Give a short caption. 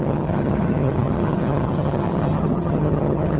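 Passenger train, the 12276 Prayagraj Hamsafar Express, running past on the adjacent track: a loud, steady rush of coaches and wheels clattering over the rail joints.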